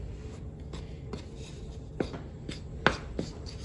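Wooden spoon scraping through dry flour in a stainless steel mixing bowl, with hands rubbing in the flour. Two sharper knocks of the spoon against the bowl come about two and three seconds in.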